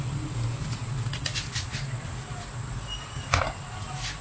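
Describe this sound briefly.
A few separate clicks and knocks as tools and a metal clamp are handled and set down on an MDF board.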